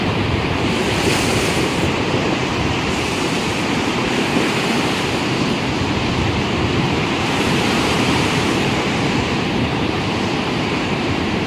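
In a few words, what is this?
ocean waves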